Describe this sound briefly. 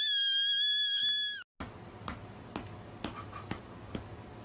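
Edited sequence of cat-meme sound clips: a swelling noisy stretch with falling tones.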